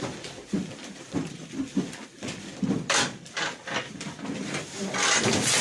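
Broken ore rocks pouring out of a metal bucket into a wheelbarrow, a loud rattling rush about five seconds in, after scattered knocks as the bucket is unhooked from the hand winch and lifted.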